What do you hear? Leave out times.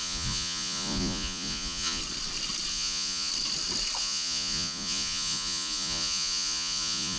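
Kitchen faucet running steadily into a stainless steel sink, a constant hiss of falling water.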